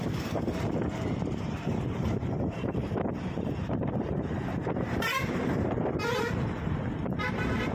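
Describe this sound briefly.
Road traffic running steadily.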